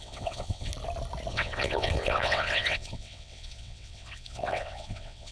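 Underwater sound picked up by a diving camera: water moving and bubbling against the housing, with a scatter of small crackling clicks throughout. It is loudest for about a second and a half, one and a half seconds in, with a smaller surge near the end.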